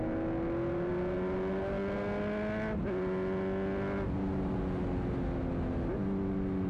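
Sport motorcycle engine accelerating in gear, heard from the rider's seat with wind noise. Its pitch rises, then briefly dips at an upshift about 2.5 seconds in and again about 5.5 seconds in before it holds steady in the higher gear.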